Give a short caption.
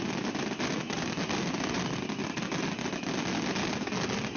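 Aerial fireworks going off in a dense, continuous barrage: shell bursts and crackle so rapid that the bangs run together into one loud, unbroken rumble.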